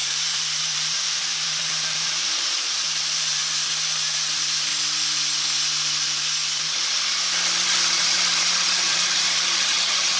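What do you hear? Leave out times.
Belt grinder starting up.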